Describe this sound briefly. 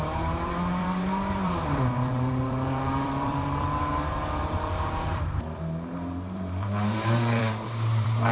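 Maruti Suzuki Ciaz with an aftermarket exhaust, running loud under acceleration.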